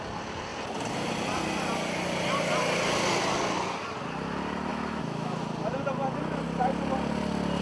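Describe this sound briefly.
Road traffic, with motorcycle and scooter engines running and passing.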